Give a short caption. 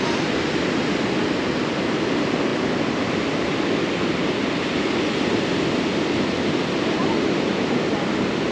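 Ocean surf breaking and washing steadily onto a sandy beach, a continuous even rush, with wind.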